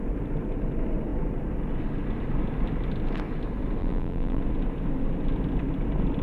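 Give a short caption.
Steady engine and road noise heard from inside a car's cabin while it drives slowly along a street.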